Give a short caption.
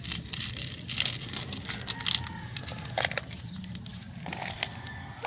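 Dry kibble rattling and clattering in a plastic tub as it is shaken and poured into a plastic dish, in two bursts of rapid clicks.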